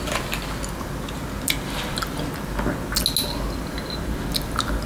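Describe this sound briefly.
Clinks and taps of a spoon on a glass cup and of small plastic containers set on a table, with quiet chewing of cereal, yogurt and blueberries.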